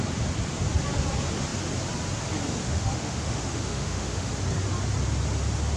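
Steady rushing noise with a low hum underneath that strengthens a little near the end.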